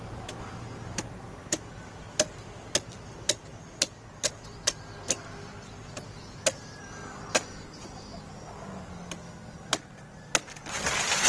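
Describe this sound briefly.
Blade strokes cutting into the stalk of a sugar palm's fruit bunch.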